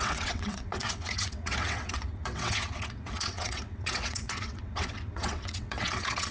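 Clam shells clattering against one another and the metal pot as stir-fried clams and basil are stirred, in irregular bursts of rattling that pause near the end.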